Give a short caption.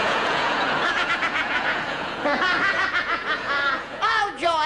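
Studio audience laughing.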